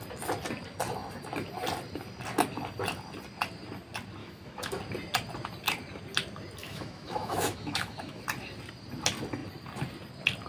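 Close-up mouth sounds of a man eating fatty pork curry and rice by hand: chewing and biting with many short, sharp mouth clicks and smacks at irregular intervals.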